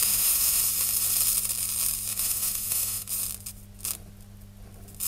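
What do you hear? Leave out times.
Flux sizzling under a T12 soldering iron's tip as it is dragged along a row of SMD chip pins, in three stretches.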